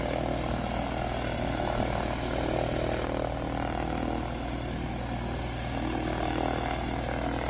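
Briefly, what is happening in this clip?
A light propeller aircraft's piston engine running steadily at idle, a low, even engine hum.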